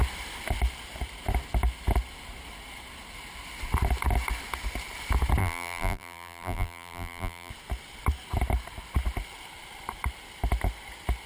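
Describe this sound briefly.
Whitewater rapids rushing around a kayak, with many sharp splashes and knocks close to the boat.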